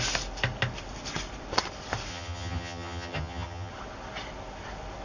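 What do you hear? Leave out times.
Fingers rubbing and smoothing glued paper down onto a paper tag, with paper rustling in intermittent bursts and scattered small taps and clicks.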